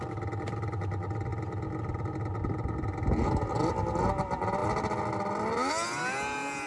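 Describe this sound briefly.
Yamaha SRX 700 snowmobile's three-cylinder two-stroke engine running steadily.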